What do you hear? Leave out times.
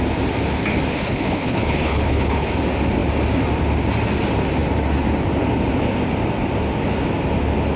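Steady workshop machinery noise with a pulsing low hum and an on-off hiss.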